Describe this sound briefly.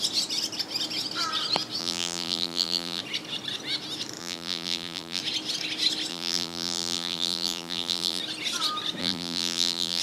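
Barn swallows twittering: a dense, continuous stream of high chirps with a couple of brief lulls.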